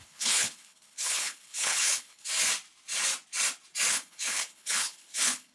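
Kraken spray foam insulation hissing out of a canister-mounted foam gun in about ten short spurts, roughly one every half second, as the trigger is pulled in quick squeezes to fill a small missed gap.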